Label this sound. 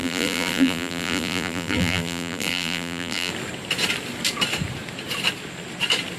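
garden tool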